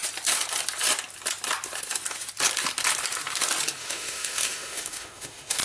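Paper mailer envelope being torn open and handled, a fast, irregular run of crinkling and tearing, with the clear plastic bag inside crinkling as it is pulled out near the end.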